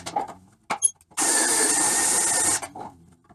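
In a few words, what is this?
cordless drill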